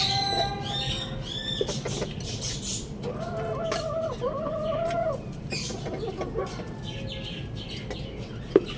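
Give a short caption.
Rooster and hen clucking with short low calls, among scattered taps and rustles from pecking and scratching in the straw. High chirps come and go.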